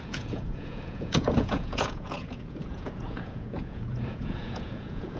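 Several sharp knocks and clatters, bunched about one and a half to two and a half seconds in, over a low steady rumble of wind and water.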